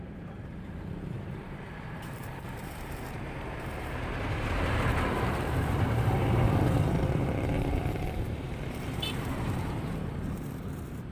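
A motor vehicle passing on the road: its engine and tyre noise swell over several seconds, are loudest about halfway through, then fade away.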